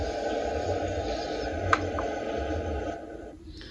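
SNOO smart bassinet running on its calm setting: a steady hiss of white noise over a pulsing low rumble, with two light clicks about two seconds in. The sound fades and cuts off a little after three seconds as the bassinet is switched off.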